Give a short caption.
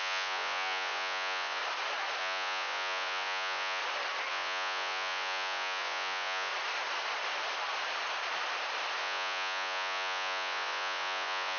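Mountain river rushing over a low concrete weir and through rocky rapids: a steady hiss of whitewater.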